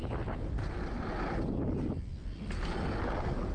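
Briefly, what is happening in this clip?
Wind buffeting the microphone with a deep rumble, over a rushing noise that swells and fades several times.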